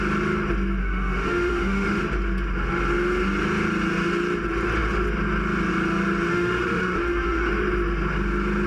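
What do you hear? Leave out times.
Sportsman stock car engine heard from inside the cockpit, running loud and steady at low speed, its pitch rising and falling a little with the throttle.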